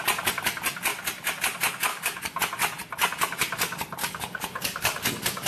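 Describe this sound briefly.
Two-stroke weed-eater engine converted to run on compressed air, running steadily at about 60 PSI: each stroke knocks its slam valve open, giving a rapid, even clacking of air puffs.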